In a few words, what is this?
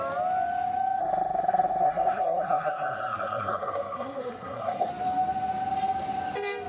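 siren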